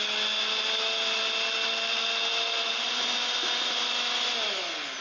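Electric hand mixer running at a steady speed, its twin beaters whipping egg whites into foam in a stainless steel bowl. About four and a half seconds in it is switched off and the motor winds down, its whine falling in pitch as it fades.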